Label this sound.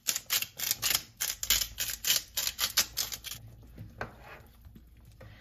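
salt grinder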